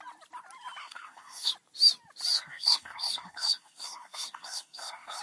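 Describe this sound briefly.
A flock of domestic turkey toms gobbling over and over, several at once.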